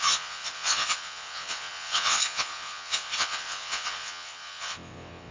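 Small metallic clicks and light rattles from a cable-operated bicycle disc-brake caliper and its brake cable being handled and worked loose. There are a dozen or so sharp ticks at uneven intervals, the loudest about two seconds in, and they stop about four and a half seconds in.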